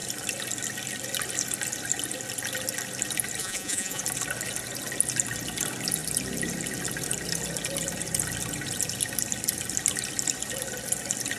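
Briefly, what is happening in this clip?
Steady bubbling and trickling of aquarium water, with many small pops, from the stream of air bubbles rising in the tank and its filter.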